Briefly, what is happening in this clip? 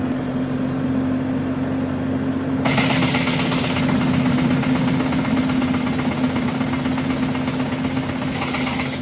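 Tractor engine running steadily, driving a rope-type tree shaker (Kadıoğlu Vibrope Master) strapped to a walnut tree.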